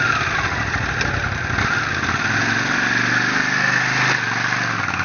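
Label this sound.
motorcycle engine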